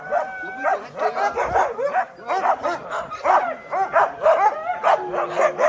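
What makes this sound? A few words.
dog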